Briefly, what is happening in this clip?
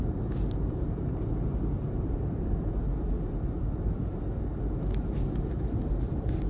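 Steady road and engine rumble heard inside a moving Honda car's cabin.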